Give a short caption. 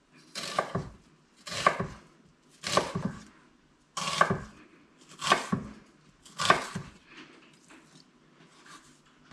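Chef's knife cutting an onion on a bamboo cutting board: slow, separate cuts, each ending in a knock of the blade on the wood.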